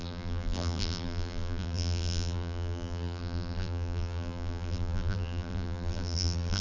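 Handling noise from a white bass held in the hand: a few short rustles and clicks, about a half and one and a half seconds in and again near the end, over a steady low rumble of wind on the microphone. Faint bird chirps come in between.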